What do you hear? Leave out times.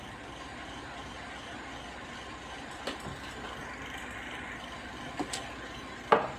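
Pigeon induction cooktop running at 2100 W with a steady hum under a steel saucepan. Three short knocks as the pan is handled and lifted off.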